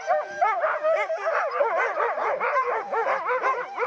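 A pack of sled dogs barking and yelping all at once: many overlapping high calls rising and falling quickly, with no pause.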